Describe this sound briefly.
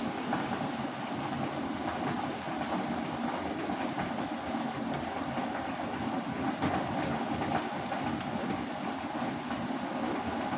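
Steady rain falling: a dense, even hiss with scattered sharper drop taps.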